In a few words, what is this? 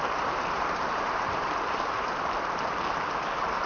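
applause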